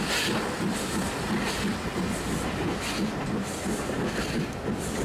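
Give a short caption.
BR Fairburn 2-6-4 tank locomotive working a passenger train, heard from an open window of the leading carriage: a steady rumble of the train in motion with a regular, even beat of the engine's exhaust and wheels running through the whole stretch.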